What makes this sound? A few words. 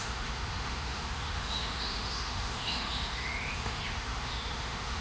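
chirping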